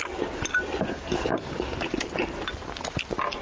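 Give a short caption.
Chopsticks clicking and scraping against porcelain rice bowls as rice is shoveled from the bowls, in many short irregular clicks.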